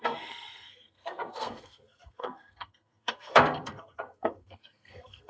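Hands handling the plastic drain pump outlet and drain hose of a top-load washing machine, which is being disconnected to check for a blockage: a scattered series of short plastic clicks and knocks, the loudest about three and a half seconds in.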